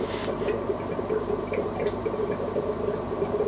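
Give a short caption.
Steady water bubbling and pattering over a low, even hum, typical of an aquarium's air or filter pump running.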